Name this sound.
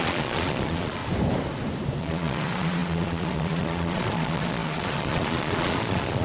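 surf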